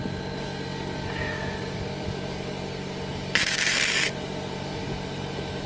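MIG welder arc crackling in one short burst of under a second, about three and a half seconds in, as a pinhole in a welded steel exhaust pipe is sealed. A steady low hum runs underneath.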